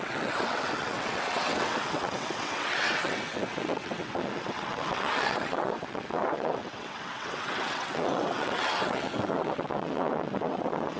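Airbus A330-300 airliner with Rolls-Royce Trent 700 engines on final approach, its jet engines making a steady rushing noise that swells and eases a little.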